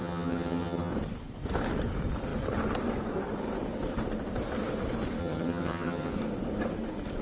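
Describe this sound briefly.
Mountain bike rolling fast down a loose gravel trail: steady tyre noise on stone and the bike rattling, with wind rumbling on the microphone.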